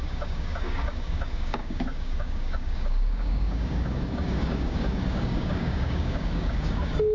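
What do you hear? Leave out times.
Scania XT G440 truck's diesel engine running under way, heard inside the cab as a loud, steady low rumble.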